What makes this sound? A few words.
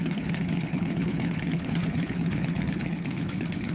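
motorcycle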